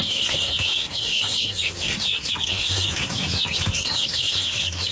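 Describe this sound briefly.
A flock of young chicks peeping all together: many short, overlapping, downward-sliding chirps with no break. A faint steady low hum runs underneath.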